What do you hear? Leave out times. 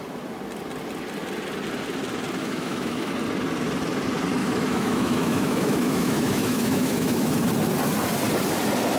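A steam-hauled passenger train, an LNER Peppercorn A1 Pacific locomotive with its coaches, passing close by on the rails.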